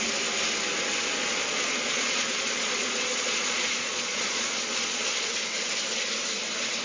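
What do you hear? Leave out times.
Peppercorn A1 Pacific steam locomotive 60163 Tornado hissing steam steadily and loudly, with a low steady hum beneath.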